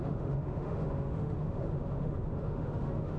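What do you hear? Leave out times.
Steady road and engine noise inside a moving Ford Fiesta's cabin: a low, even drone with tyre rumble.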